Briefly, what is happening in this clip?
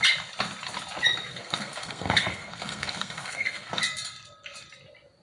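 Homemade hand-cranked three-roll sheet-metal roller bending a 3 mm steel flat bar into a ring: irregular metal clanks and clinks from the crank, gears and rollers.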